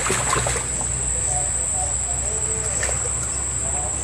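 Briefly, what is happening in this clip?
Steady high-pitched insect drone, with a few soft splashes and rustles of hands working in shallow muddy water among leaves.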